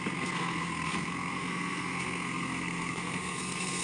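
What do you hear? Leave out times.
JCB backhoe loader's diesel engine running steadily as the backhoe arm digs out and drags a tree.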